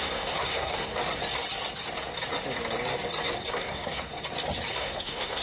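Loose coins clinking and rattling in a Coinstar coin-counting machine as handfuls are pushed in from its tray, with two sharper clacks a little past the middle.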